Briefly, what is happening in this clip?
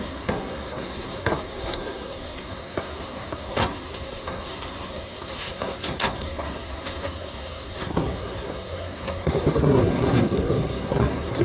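Distant fireworks: aerial shells bursting as rumbling booms that come in waves, with sharp cracks scattered among them.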